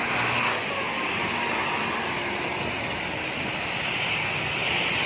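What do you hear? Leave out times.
A coach bus driving past and away, its engine and tyres making a steady traffic noise.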